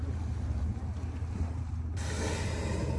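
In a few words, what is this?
whale blow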